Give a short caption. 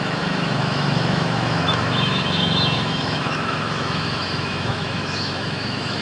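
Steady outdoor background noise.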